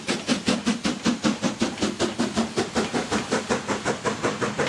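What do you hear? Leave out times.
LMS Stanier Black Five 4-6-0 steam locomotive 45305 working hard with a passenger train, its exhaust beats coming evenly and quickening as it draws near, growing louder.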